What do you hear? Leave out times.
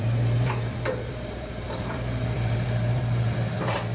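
Hitachi Zaxis 225USR-3 excavator's diesel engine running under load with a steady drone and a fainter hydraulic hum, as the machine digs and swings a bucket of gravel; the throttle is back to full power after a throttle-dial harness fault was fixed.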